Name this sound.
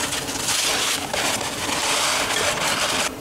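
paper towel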